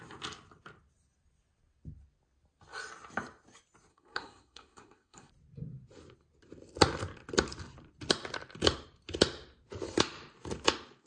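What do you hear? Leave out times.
Pecans being crushed on a wooden cutting board.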